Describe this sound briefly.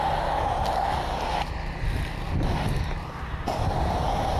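Water jet from a fire hose nozzle hissing as it is sprayed onto smouldering grass.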